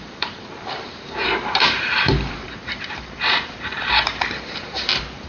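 Small plastic clicks and taps of LEGO pieces and a thin circuit-board strip being handled and pressed together by hand, scattered and irregular, the sharpest click a little under two seconds in.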